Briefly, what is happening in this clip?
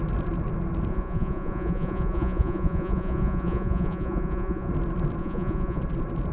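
Steady wind rush and road rumble from a road bike riding at speed, picked up by a camera mounted on the bike, with a constant low hum underneath.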